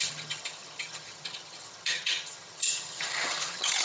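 A string of light, sharp clicks and taps at irregular spacing, with the sharpest ones about two and three seconds in and just before the end. This fits handling noise as the frame parts and hardware are moved about. A faint steady low hum runs underneath.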